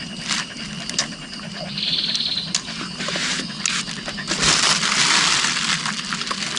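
Crinkling and rustling with scattered sharp clicks, loudest from about four to five and a half seconds in. A short high buzz sounds once, about one and a half seconds in.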